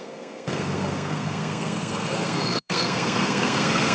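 Steady road-traffic noise from a busy city street, picked up by a live reporter's microphone. It comes in abruptly a little under a second in, after a very quiet moment, and drops out completely for an instant about three seconds in.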